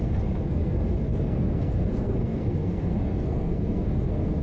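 Airbus A320 cabin noise on the descent to landing, heard at a window seat over the wing: the steady rush of airflow and the IAE V2500 turbofan engines, heavy in the low end and unchanging.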